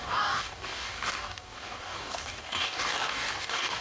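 A crow caws once, faintly, about half a second in. Then come soft, scattered rustles and scuffs of handling, a little louder near the end.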